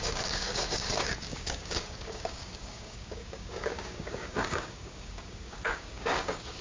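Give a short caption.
Foil-wrapped trading card packs crinkling and clicking as they are pulled from a cardboard hobby box and stacked.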